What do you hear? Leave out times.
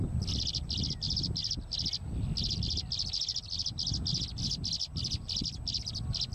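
Tree swallows chirping and twittering in a dense, almost unbroken chorus, with low wind rumble on the microphone.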